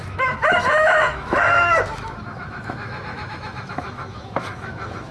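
A rooster crowing, one loud crow in several parts lasting about a second and a half, with a fainter drawn-out call after it. A couple of sharp knife taps on a wooden cutting board, one at the start and one near the end.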